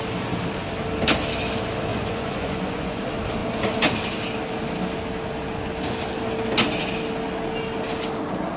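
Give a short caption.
A concrete mixer pump running under load.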